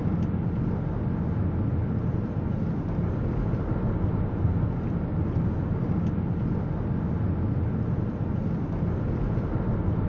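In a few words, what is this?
spray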